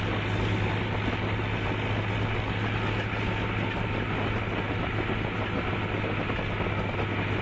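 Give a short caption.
Farmtrac tractor's diesel engine running steadily as the tractor drives along a road, heard from the driver's seat: a loud, even drone with a constant low hum.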